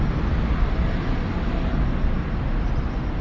After the demolition of the idle community, Formerly from the Chinese army moved to Taiwans residence, The sound of the plane, Binaural recordings, Sony PCM D100+ Soundman OKM II
East District, Hsinchu City, Taiwan